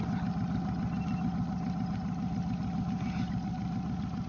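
Small boat outboard motor idling steadily, its even running hum unchanged throughout.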